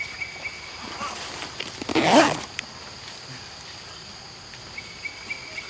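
Forest insects trilling steadily, with a pulsing high chirp at the start and again near the end. About one and a half seconds in comes one short, loud cry lasting about half a second.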